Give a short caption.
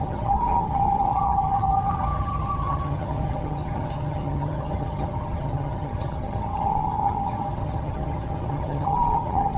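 Young zebra dove (perkutut, Thai 'Bangkok' strain) cooing.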